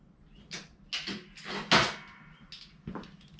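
Steel spanners clinking and knocking against metal in the engine bay as sizes are tried on a nut, a string of short sharp clicks with one louder ringing clink about one and a half seconds in.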